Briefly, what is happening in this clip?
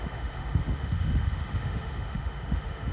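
Wind on the microphone: a low rumble with uneven gusts and a faint hiss.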